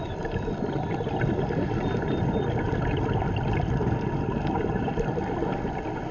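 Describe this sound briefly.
Underwater ambience heard through a dive camera's housing, with a scuba diver breathing.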